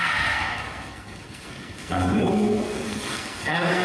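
Speech only: a few short spoken utterances from the two people, with pauses between.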